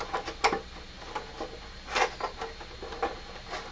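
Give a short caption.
Hard plastic and metal clicking and scraping as a CO2 cylinder is pushed and turned inside a soda maker's black plastic carbonator housing.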